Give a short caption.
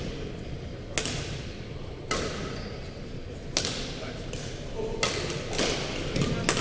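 Badminton rally.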